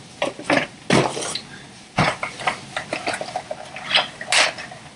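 Paper and cardboard being handled: a folded instruction leaflet and a white cardboard card-deck insert rustling, tapping and scraping in a series of short, irregular sounds, the sharpest near the end.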